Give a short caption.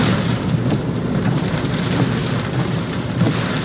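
Heavy rain pelting a moving car's windshield and roof, heard from inside the cabin over the steady low hum of the engine and tyres on a wet road, with scattered sharp ticks of drops striking.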